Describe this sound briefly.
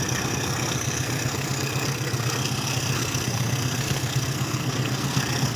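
A diesel locomotive hauling a container freight train runs past with a steady low engine drone.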